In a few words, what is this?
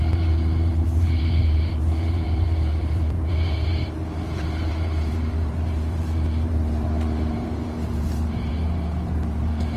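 push broom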